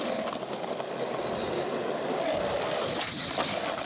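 Skateboard wheels rolling on a concrete skatepark surface: a steady rough rumble.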